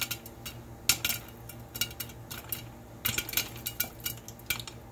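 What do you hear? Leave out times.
Yellow popcorn kernels popping in hot avocado oil in a covered pan with a glass lid.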